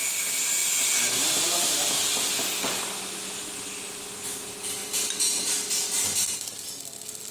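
Stick welding: the electrode's arc crackling and sizzling steadily, dying away about three seconds in as the arc is broken. After that, a quick run of sharp clicks and taps.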